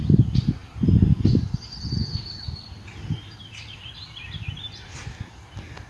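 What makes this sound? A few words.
wind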